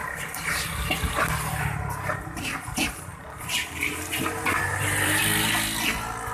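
Hot roasting salt stirred and scraped around an iron wok with a metal scoop: a steady grainy rush of shifting grains, with many scattered ticks and scrapes of metal on iron.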